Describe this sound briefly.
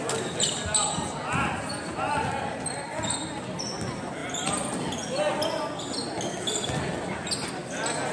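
Basketball dribbled on a hardwood gym floor, with many short high-pitched sneaker squeaks and the chatter of spectators, all echoing in a large gym.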